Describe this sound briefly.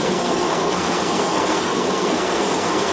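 Water pouring from an outlet in a concrete channel wall into a small river: a loud, steady rush.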